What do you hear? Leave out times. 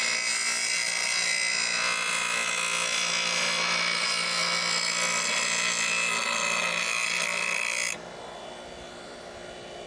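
A 6-inch bench grinder's wheel grinding the steel edge of a lawn mower blade to sharpen it, in two loud spells.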